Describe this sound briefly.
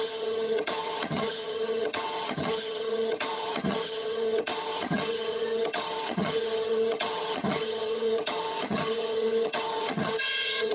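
Epson dot-matrix printer running.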